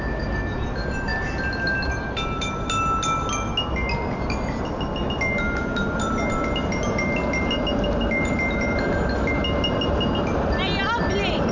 Amsterdam, Dam Square, Street Percs